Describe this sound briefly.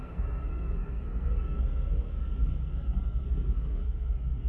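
Hyundai Rotem metro train heard from inside the carriage.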